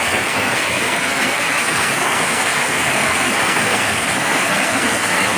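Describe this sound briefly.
Heavy rain pouring down onto a flooded street: a steady hiss of rain striking standing water.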